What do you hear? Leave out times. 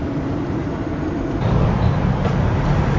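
Street traffic with a motor vehicle passing close by.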